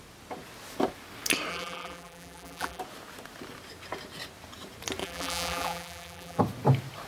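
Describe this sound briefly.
Handling noises.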